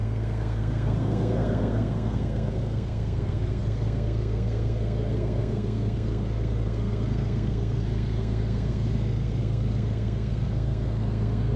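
Steady low engine drone, with a brief swell in the sound about one and a half seconds in.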